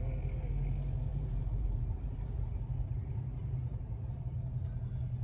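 Low, steady rumble of classic car engines running at slow speed as the cars creep along in a line.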